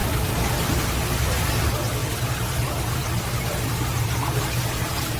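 Aquarium water trickling and bubbling steadily, with a faint steady low hum beneath it.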